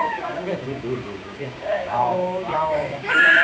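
A toddler crying and wailing in sobbing bursts, with a loud, high wail near the end.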